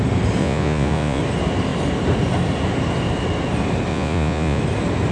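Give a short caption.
R160A subway car running on the rails, a steady loud rumble of wheels and motors with thin high wheel squeals now and then.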